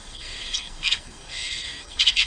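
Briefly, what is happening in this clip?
Fledgling starling begging from its parent: a run of about six short, harsh calls.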